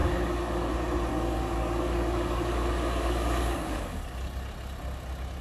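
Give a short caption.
Diesel engines of heavy earthmoving machinery, an excavator and dump truck, running with a steady low drone.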